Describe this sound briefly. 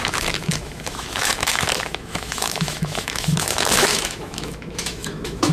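Plastic comic book bags crinkling as comics and their cardboard backing boards are handled and slid in and out of them, in irregular bursts with short pauses.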